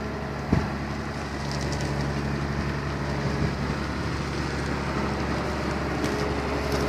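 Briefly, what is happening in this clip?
Deutz-Fahr Topliner 4075 combine harvester running.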